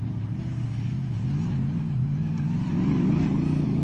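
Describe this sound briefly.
Engines of off-road competition cars revving hard as they race past one after another on a dirt course, the pitch rising and falling with throttle and gear changes.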